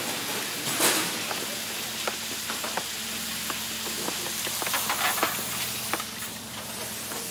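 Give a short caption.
Restaurant kitchen at work: a steady hum and sizzling hiss under frequent small clicks and clatter of plates and utensils.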